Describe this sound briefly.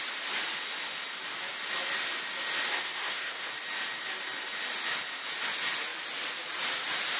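Laser cutting machine running while it cuts a clear acrylic sheet: a loud, steady airy rush with a constant high-pitched whine on top.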